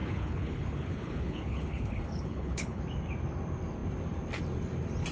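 Outdoor ambience: a steady low rumble, with a few short bird chirps scattered through and three sharp clicks in the second half.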